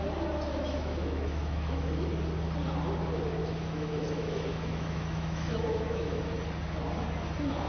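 Steady low hum of a diesel passenger train idling at a station platform, with indistinct voices of people talking around it.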